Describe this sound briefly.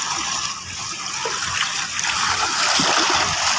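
Small sea waves washing in over rocks and splashing.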